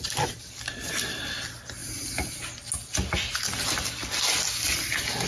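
A few faint clicks and light knocks as a brake pad's metal backing plate is worked at an angle into a front brake caliper bracket by gloved hands.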